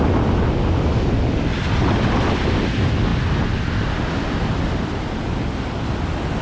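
Ocean surf breaking and washing up the beach at the water's edge, swelling just after the start. Wind rumbles on the microphone underneath.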